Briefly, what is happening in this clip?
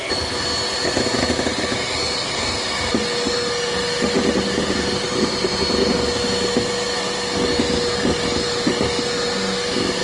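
Electric hand mixer running steadily, its wire beaters whipping egg whites in a stainless-steel bowl into meringue as sugar is added.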